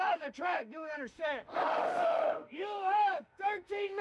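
A drill instructor shouting orders in short bursts, answered about two seconds in by a platoon of recruits yelling a reply in unison for about a second, then the single shouting voice again.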